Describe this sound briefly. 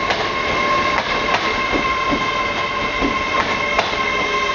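A train rolling over rail joints with frequent wheel clicks.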